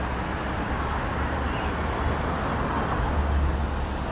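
Steady low rumble of distant urban vehicle traffic, swelling slightly about three seconds in.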